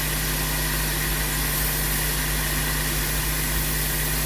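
Steady low hum and hiss of room tone, unchanging throughout; the soldering itself makes no distinct sound.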